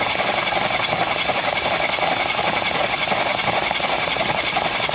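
Kia Rio's 1.6-litre four-cylinder engine spun over by its starter with the spark plugs out, a fast, even cranking churn that never fires. It is being cranked to blow water out of the hydrolocked cylinders, and it stops shortly before the end.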